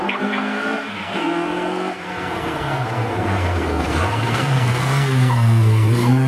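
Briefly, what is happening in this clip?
Ford Escort Mk2 rally car driven hard through a bend.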